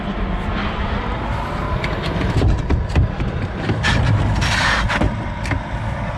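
Volvo V70 with its engine running steadily. A sharp knock comes just under two and a half seconds in, the loudest sound here, followed by several lighter knocks and clunks.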